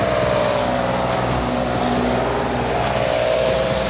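Heavy dump truck driving past on a wet highway: diesel engine running and tyres hissing through water on the road, with a tone that falls in pitch as it goes by.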